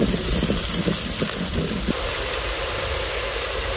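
Chopped onion, garlic and ginger paste sizzling in ghee in a clay pot. A wooden spoon knocks and scrapes through it for about the first two seconds, then only the steady sizzle remains.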